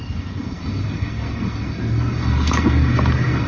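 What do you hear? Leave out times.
A few sharp clicks and taps as a hand works the metal harness-slot bezel in a foam seat back.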